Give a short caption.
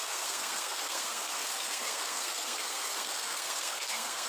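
Steady rain, an even hiss of falling drops.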